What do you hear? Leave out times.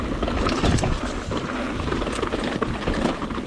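Mountain bike riding downhill on a dirt and gravel trail: wind rushing over the microphone, tyres crunching, and many short clicks and rattles from the bike over rough ground.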